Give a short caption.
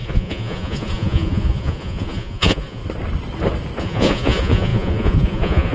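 Mountain bike descending a dirt trail: wind rushing over the camera microphone and a low rumble of tyres over dirt and roots.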